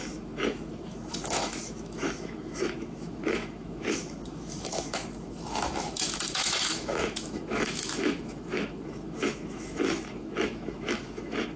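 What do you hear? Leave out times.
A person biting and chewing dry chunks of white edible clay.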